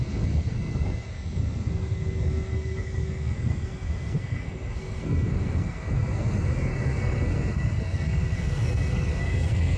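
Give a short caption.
Boeing 737 airliner's jet engines during the landing rollout just after touchdown.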